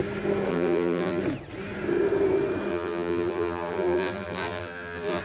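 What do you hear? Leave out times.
Electric immersion blender running in a pot of chunky potato and broccoli soup, puréeing it smooth: a steady motor hum with frequent short knocks and brief dips in level.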